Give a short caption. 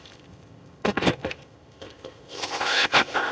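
Hot water poured from a stainless electric kettle into a plastic measuring cup.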